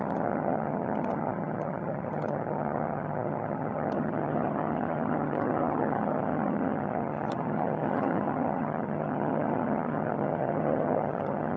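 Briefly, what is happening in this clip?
Marine One, a Sikorsky VH-3D Sea King helicopter, lifting off and flying past.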